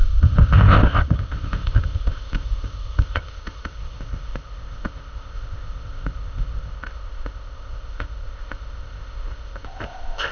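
Low rumble of a Ram pickup truck and its tyres rolling slowly over a wet, debris-covered road, heard inside the cab. Frequent irregular clicks and cracks of debris under the tyres run through it, with a louder crunch about half a second in and another near the end.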